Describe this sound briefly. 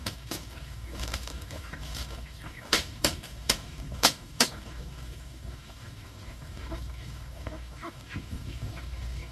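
Machete chopping split-bamboo strips: a couple of single sharp chops early on.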